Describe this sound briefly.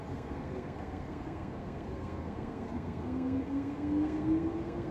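Hankyu 7000 series electric train with IGBT field-chopper control, heard from inside the car. A whine climbs steadily in pitch as the train picks up speed.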